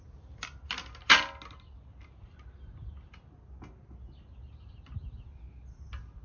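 Plastic mounting plate set down on a painted luggage rack: a couple of light clicks, then one sharp clack that rings briefly about a second in, followed by faint scattered ticks as the plate is shifted into place.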